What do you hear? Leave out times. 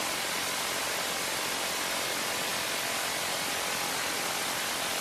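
UH-1Y Venom helicopter cabin noise: a steady turbine whine over the rotor drone.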